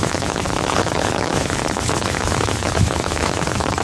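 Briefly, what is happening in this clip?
Steady rain with dense, fine drop hits pattering close by.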